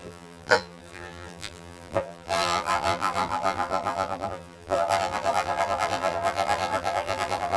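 A coin scraping the latex coating off a scratch-off lottery ticket in rapid back-and-forth strokes, about eight a second. After a couple of light taps, the scratching starts a couple of seconds in, pauses briefly just before the halfway point, and then goes on.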